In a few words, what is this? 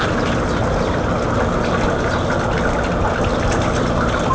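pond fountain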